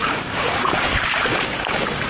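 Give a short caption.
Water splashing and dripping as a beach seine is hauled in by hand through shallow river water: faint and irregular small splashes.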